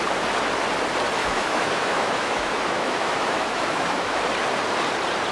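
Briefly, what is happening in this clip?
A fast-flowing river rushing, a steady even noise of churning water.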